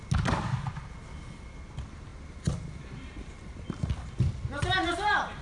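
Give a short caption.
Soccer ball kicked on an indoor turf pitch.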